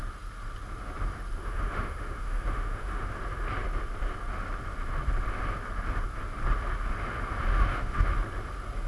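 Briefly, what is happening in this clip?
Wind buffeting the microphone of a GoPro on a moving bicycle: a steady low rumble that swells and eases in gusts.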